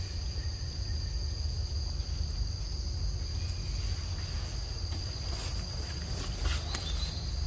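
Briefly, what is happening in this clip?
Forest ambience: insects droning steadily at a high pitch.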